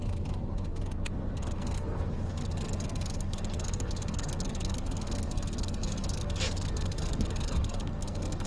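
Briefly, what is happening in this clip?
Fishing boat's engine running steadily with a low hum.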